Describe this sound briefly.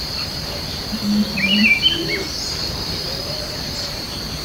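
Tropical forest ambience.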